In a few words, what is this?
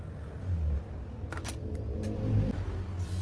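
aerosol spray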